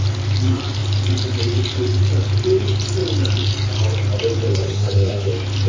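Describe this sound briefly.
Breaded chicken fillets deep-frying in hot oil in a pan, a steady bubbling and crackling sizzle over a constant low hum.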